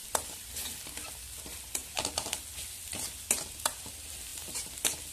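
Onions and spice masala sizzling in hot oil in a pan, while a spatula stirs them, clicking and scraping against the pan many times. The sound cuts out for an instant just after the start.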